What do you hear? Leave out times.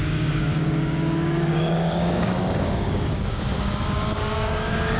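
Honda CBR1000RR Fireblade's inline-four engine heard from the rider's seat, its pitch climbing and dropping several times as the throttle is opened and closed.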